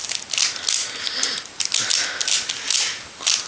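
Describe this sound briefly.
A QiYi Thunderclap v1 3x3 speed cube being turned one-handed at speed.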